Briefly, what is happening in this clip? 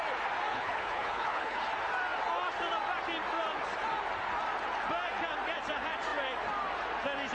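Football stadium crowd, a steady roar of many voices.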